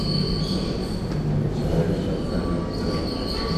General atmosphere in the museums entrance hall. The anoying squeeky sound is produced by "Checkpoint Charley", an installation by Woody van Amen.
Zoom H2 recorder internal mics.
Deelgemeente Centrum, The Netherlands, 18 March 2012, ~15:00